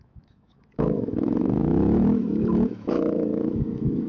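Yamaha Ténéré 700 parallel-twin with an aftermarket exhaust, running loud under throttle, its pitch rising and falling. It cuts in suddenly about a second in, drops off briefly near three seconds and picks up again.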